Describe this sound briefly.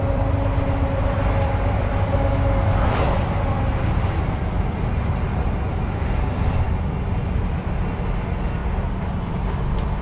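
Truck's diesel engine running under way, heard inside the cab: a steady low rumble with a drone that slowly rises and falls in pitch, over road noise.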